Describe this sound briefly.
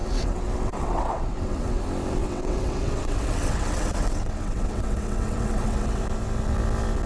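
Motorcycle engine running under way.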